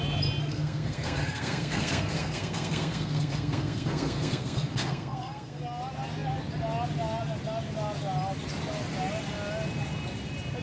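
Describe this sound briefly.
Busy roadside street ambience.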